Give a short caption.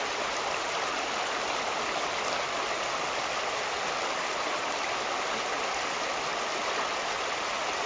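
Shallow river water running over rocks, a steady rushing.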